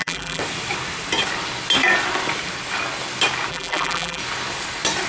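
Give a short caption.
Peanut pakodas deep-frying in hot oil in a steel kadai, sizzling steadily.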